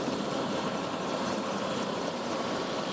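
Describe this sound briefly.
Medical helicopter's turbine engine and rotor running steadily while parked on the ground, a constant whine over a rushing noise.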